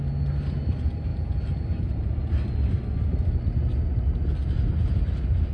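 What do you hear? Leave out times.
Great Lakes Central diesel-electric road-switcher locomotives running as they approach at low speed.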